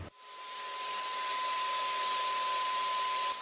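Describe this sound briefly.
A few faint knocks and rustles.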